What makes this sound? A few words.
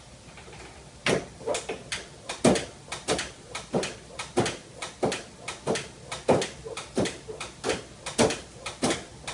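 cat flap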